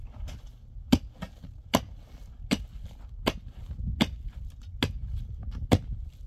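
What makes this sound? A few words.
hand tool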